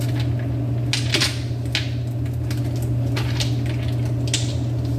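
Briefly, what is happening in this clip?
Light clicks and taps of small objects being handled over a steady low hum.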